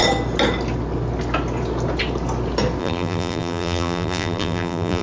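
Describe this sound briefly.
Table eating sounds: chopsticks clicking against ceramic bowls and plates.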